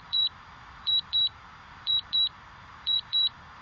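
DJI drone remote controller beeping a high double beep about once a second, over a steady hiss: the return-to-home alert sounding while the drone descends to land.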